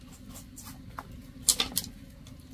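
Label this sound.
water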